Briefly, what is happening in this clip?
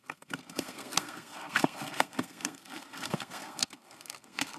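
Hands opening a cardboard shipping box: irregular tearing, rustling and crinkling of cardboard and packing material, with small clicks and taps.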